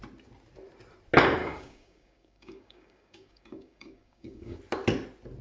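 Knocks and clicks of a screwdriver and the metal case of a computer power supply being handled while trying to get at a stubborn screw. The loudest is a single sharp knock about a second in, followed by lighter taps and clicks.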